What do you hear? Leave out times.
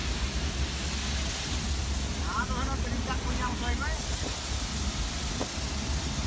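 Van engine and road noise heard from inside the cab while driving through rain on a wet road: a steady low rumble under a constant hiss from tyres and rain.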